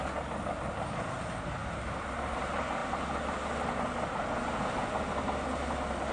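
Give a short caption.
Old bulldozer at work.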